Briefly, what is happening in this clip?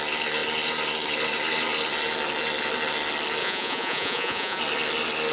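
Harbor Freight air-powered needle scaler running against the painted metal base of a bandsaw, its needles hammering off the old paint in a continuous buzzing chatter.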